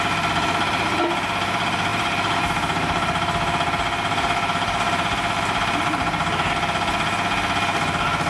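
Concrete block machine's electric vibration motor running, shaking the mould table in a loud, fast, steady rattle with a steady hum as concrete mix is fed into the mould; a brief knock about a second in.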